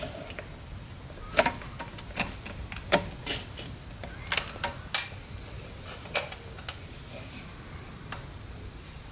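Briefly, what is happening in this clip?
Irregular sharp clicks and taps of small metal parts as the winch crank and rope drum of a pressed-steel 1960s Tonka ramp hoist toy truck are handled and fitted by hand.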